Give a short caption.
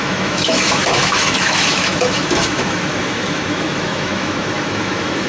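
Broth with chicken and carrots boiling in a wok, a steady bubbling hiss over the stove's hum.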